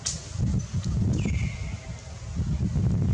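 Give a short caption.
Wind buffeting the microphone, a low rumble rising and falling in gusts.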